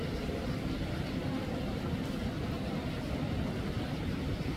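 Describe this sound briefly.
Steady rush of a small waterfall splashing into a pool, with people's voices talking faintly underneath.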